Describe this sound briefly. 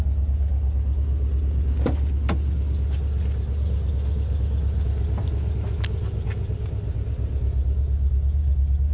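Supercharged V8 of a 2010 Camaro SS idling, a steady low rumble heard from around the open cabin.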